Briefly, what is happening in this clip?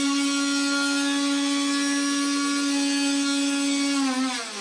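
Electric mixer grinder with a steel jar, its motor running at a steady high pitch.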